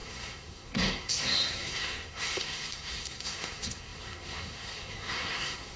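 A dancer's body and lead-covered gloves and shoes sliding and scraping across a floor, with one sharp knock about half a second in and a few softer bumps just after.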